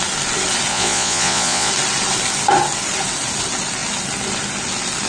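Potato sticks sizzling in oil in a kadhai over a low flame while a slotted metal spatula stirs them, with a sharp knock of the spatula on the pan about two and a half seconds in.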